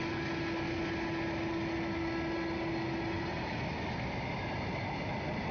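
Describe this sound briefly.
Passing train.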